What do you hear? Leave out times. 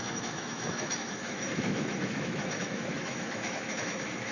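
Steel roller coaster train running along its track: a steady, even noise of the wheels on the rails, with faint clicks here and there.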